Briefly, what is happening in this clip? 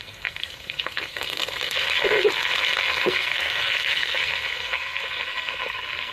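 Food sizzling in hot oil.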